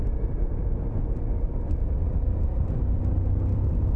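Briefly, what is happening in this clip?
Motorcycle riding at steady road speed, heard from a bike-mounted camera: a loud, steady low rumble of wind on the microphone over the drone of the engine and tyres.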